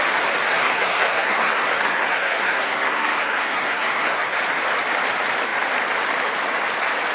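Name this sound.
applause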